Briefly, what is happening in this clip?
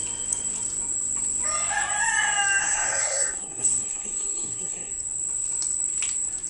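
A rooster crowing.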